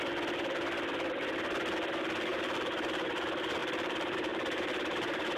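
Minibike's small single-cylinder engine running steadily under way, a loud, even drone with no change in speed.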